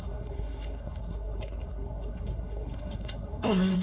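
A mouthful of burrito being chewed, with faint wet mouth clicks over a steady low hum. Near the end there is a short hummed "mm".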